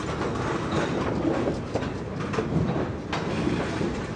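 Railroad tank cars rolling past close by: a steady rumble from the steel wheels on the rails, with several sharp clicks and clacks as the wheels cross rail joints.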